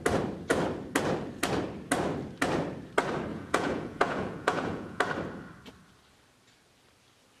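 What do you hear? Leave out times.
Hammer blows in runs: about five strikes.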